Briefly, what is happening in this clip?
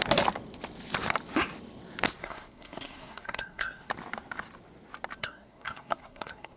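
Handling noise from a handheld camera being picked up and moved.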